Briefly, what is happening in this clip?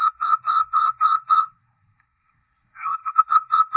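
Female zebra dove (perkutut) calling the male.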